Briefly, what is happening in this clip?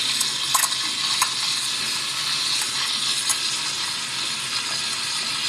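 ECM espresso machine's steam wand, its two-hole tip freshly cleaned, hissing steadily into a pitcher of milk as it steams and heats it, with scattered small pops and crackles.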